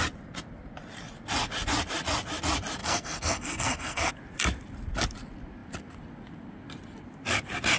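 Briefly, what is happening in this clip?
A knife blade worked back and forth into a dry stick of firewood, rasping in quick repeated strokes in three bouts.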